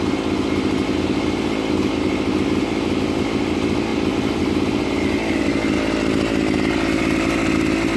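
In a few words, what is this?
brush cutter engine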